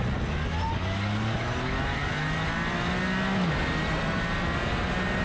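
Can-Am Spyder F3S 1330cc three-cylinder engine running at a steady speed, turning the rear drive belt and wheel. The pitch wanders slightly, with one tone dropping a little past halfway.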